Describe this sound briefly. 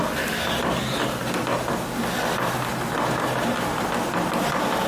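A hand screwdriver drives a light switch's mounting screws into a plastic cut-in electrical box, making a run of small, irregular metal clicks and ticks.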